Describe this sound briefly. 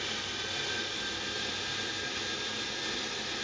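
Avro Vulcan's Rolls-Royce Olympus turbojets run at high power during an engine ground run, heard from inside the cockpit.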